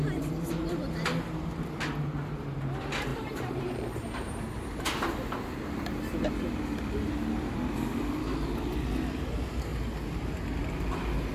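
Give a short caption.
Steady city road traffic, buses and cars, with people's voices talking now and then and a few short sharp clicks.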